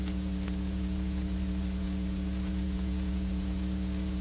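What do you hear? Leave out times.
Steady electrical mains hum with a light hiss, the background noise of an old film soundtrack.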